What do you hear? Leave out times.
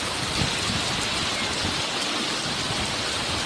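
Shallow river water running over and between rocks in small cascades: a steady, even rushing hiss.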